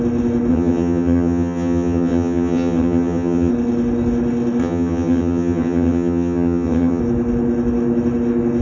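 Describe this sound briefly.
Arvin model 7414 box fan switched on at high speed: a steady electric motor hum with the rush of the blades.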